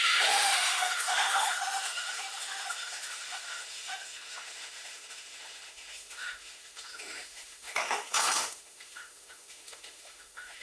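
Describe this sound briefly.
Washing up at a kitchen sink.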